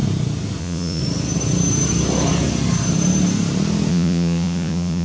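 A motor vehicle engine running steadily, its low hum drifting in pitch and rising slightly near the end.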